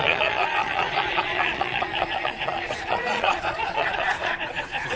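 A group of men laughing mockingly, many voices overlapping, with one man's loud laughter among them.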